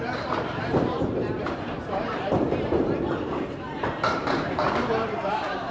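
Indistinct chatter of people in a candlepin bowling alley, with a few scattered knocks of balls and pins.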